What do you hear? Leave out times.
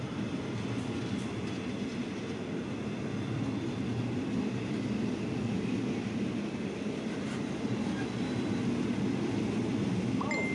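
Thai local train's passenger coaches rolling past at the platform, the running noise of wheels on rail growing steadily louder.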